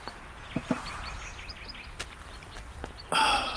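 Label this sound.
bird ambience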